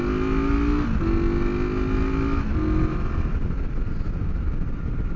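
1973 Honda CB450's parallel-twin engine on cheap aftermarket pipes, pulling up through the gears: the pitch rises, breaks for a shift about a second in and again near three seconds, then the throttle eases off and the engine note fades under low wind rumble.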